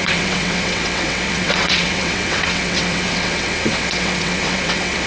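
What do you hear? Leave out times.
A steady low hum with about ten short, sharp clicks and pops scattered irregularly across it.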